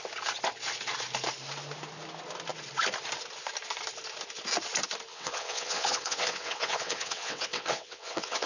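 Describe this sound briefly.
Helinox-style collapsible camping chair being assembled: its jointed aluminium poles clack and rattle as they are unfolded and clicked into the frame, with the nylon seat fabric rustling as it is fitted onto the frame. Many sharp clicks and knocks come in quick, irregular succession.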